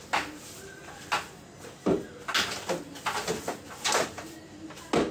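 A series of sharp knocks and clatters, about six in all and irregularly spaced, from a long wooden-handled floor-cleaning tool being worked against a tiled kitchen floor and fittings.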